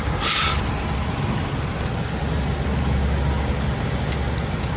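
Cat eating from a stainless steel bowl, with faint scattered clicks, over a steady low rumble. A short hiss comes about half a second in.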